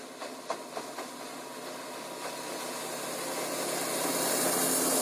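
A 150 hp Johnson V6 two-stroke outboard on a deck boat running at speed, growing steadily louder as the boat approaches and passes close by.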